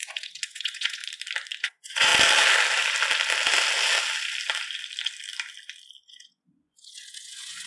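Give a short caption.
Mustard seeds popping and crackling in hot oil in a pan, in scattered bursts.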